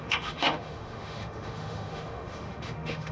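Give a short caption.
Sharp clicks and knocks of a rubber AC belt and metal pulley parts as the belt is worked over the harmonic balancer and AC compressor pulley by hand.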